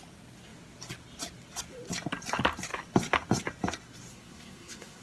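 Spatula stirring sticky dough in a stainless steel mixing bowl: a run of soft, irregular scrapes and knocks against the bowl from about half a second in until about three and a half seconds in.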